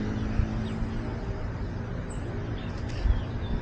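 Outdoor background of steady low rumble and faint hum, with a bird giving one high, arching chirp about two seconds in.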